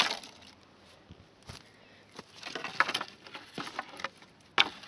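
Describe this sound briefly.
Dry branches and sticks being laid onto a pile on the ground, knocking and clattering against one another in irregular bursts.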